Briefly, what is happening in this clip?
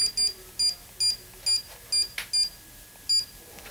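Panasonic Aquarea H Generation heat pump wall controller giving a short, high-pitched key beep at each button press: about eleven beeps at uneven intervals as the timer's hour setting is stepped through.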